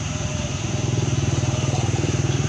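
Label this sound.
vehicle engine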